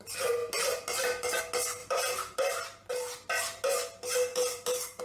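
A metal spoon scraping and knocking against the inside of a stainless steel mixing bowl, about three strokes a second, each leaving the bowl ringing briefly, as thick chocolate batter is scraped out.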